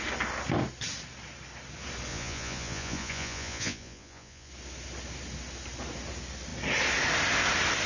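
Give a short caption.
Spray foam gun injecting foam insulation into an existing wall cavity.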